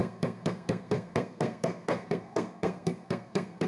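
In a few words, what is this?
battery cap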